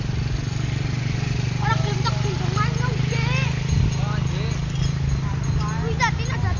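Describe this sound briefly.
Voices.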